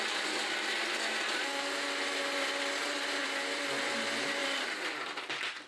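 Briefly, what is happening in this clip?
Philips countertop blender running at full speed, crushing ice cubes with tequila and lime into a frozen margarita.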